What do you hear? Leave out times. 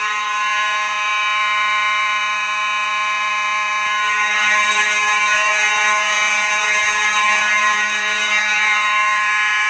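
Vintage Simplex fire alarm horns sounding a steady, continuous buzzing alarm tone. The system is in continuous mode and was set off by a key switch.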